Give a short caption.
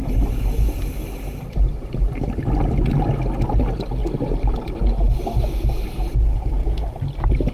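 Scuba diver's breathing heard underwater.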